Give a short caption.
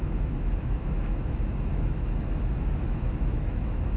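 Steady cabin noise of an Airbus A321 on approach, a deep rush of airflow and engine drone heard from a window seat.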